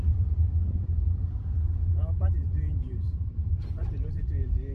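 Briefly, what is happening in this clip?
Steady low rumble of a Chevrolet's engine and road noise heard inside the moving car's cabin.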